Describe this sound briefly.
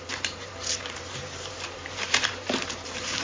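Small plastic toy pieces clicking and a fabric pouch rustling as they are handled, packed in and folded, in scattered short taps with a few sharper clicks, over a steady low hum.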